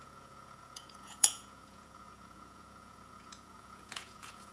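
A metal utensil clinks against a ceramic bowl of cooked rice. There is one sharp clink about one and a half seconds in, then a few lighter taps near the end.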